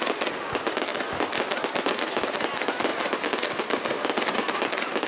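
Fireworks display: a dense, continuous crackling of many small pops and bangs, many per second.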